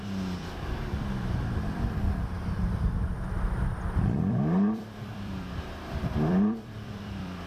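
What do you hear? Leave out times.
Ford Bronco Raptor's twin-turbo 3.0-litre V6 being blipped over and over through its exhaust.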